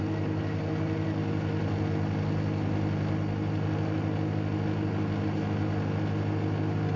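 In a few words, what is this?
ice resurfacer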